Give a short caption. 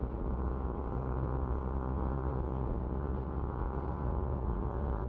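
Benelli VLX 150 single-cylinder motorcycle being ridden at steady highway speed: a constant engine drone over steady wind and road noise.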